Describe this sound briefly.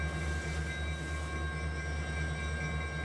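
EMD SD60 diesel locomotives rumbling at a grade crossing while the crossing's warning bell rings steadily.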